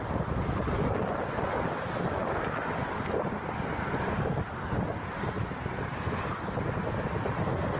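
Wind blowing hard across the microphone of a moving bicycle, with the steady rush of car traffic passing on the bridge roadway alongside.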